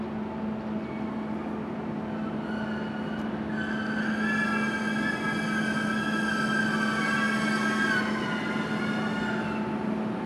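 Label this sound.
train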